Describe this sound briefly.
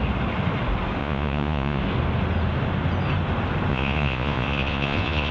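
Blackpool heritage trams running along street track: a steady rumble of steel wheels on rails.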